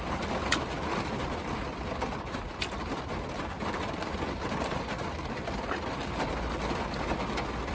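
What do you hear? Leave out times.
Chewing a crispy fried chicken sandwich, with rain pattering on the car body, heard from inside the car's cabin; a few faint sharp ticks.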